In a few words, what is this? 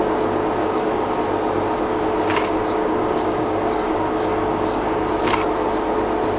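insect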